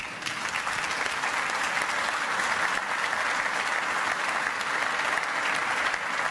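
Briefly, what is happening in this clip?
Audience applauding.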